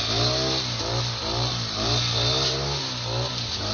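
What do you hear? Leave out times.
Petrol brush cutter running while cutting overgrown grass and weeds, its small engine revving up and down over and over, with a steady high whine above it.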